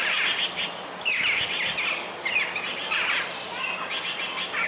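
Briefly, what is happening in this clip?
Small birds chirping and calling, many short high chirps and whistles overlapping.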